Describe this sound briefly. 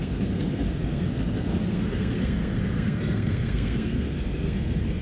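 Norfolk Southern covered hopper cars rolling past: a steady, loud rumble of steel wheels on rail with clickety-clack.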